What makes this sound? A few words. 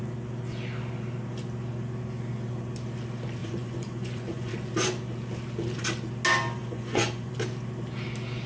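pot and utensil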